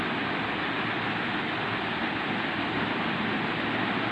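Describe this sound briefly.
Steady, even hiss with a faint low hum underneath, unchanging in level: room background noise with nothing else happening.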